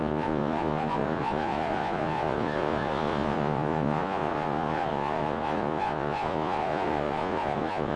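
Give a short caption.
Loud, dense din of a mounted battle: many horses galloping, with gunfire and yelling riders.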